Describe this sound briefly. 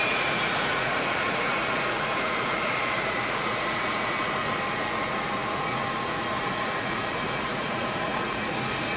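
Airliner jet engines: a steady rushing noise with several high whines.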